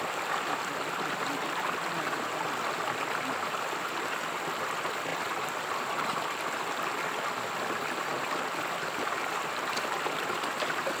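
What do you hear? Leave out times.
Shallow rocky stream running steadily, with water sloshing as gravel is washed by hand over a gold-catching carpet in the current. A few louder splashes.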